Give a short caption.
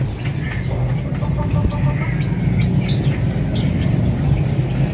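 Young aseel chickens pecking grain from a metal bowl: many quick sharp pecks.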